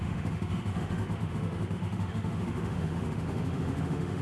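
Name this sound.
tractor engine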